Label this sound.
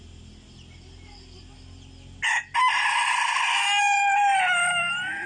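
rooster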